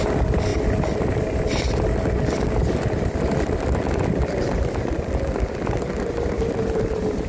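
Wind rumbling on the microphone and the rumble of wheels over paving while riding along a street, with a faint steady whine underneath.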